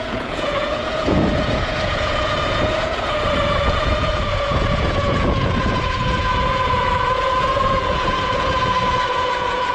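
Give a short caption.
Ecomobl M24 Pro electric skateboard's motors whining at a steady high pitch with several overtones.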